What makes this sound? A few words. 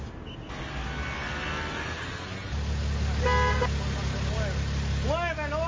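car horn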